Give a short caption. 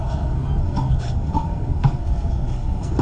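Handball play.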